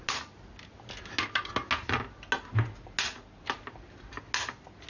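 Side cutters snipping the excess wire leads of freshly soldered resistors on a circuit board: a string of sharp clicks, three of them louder than the rest.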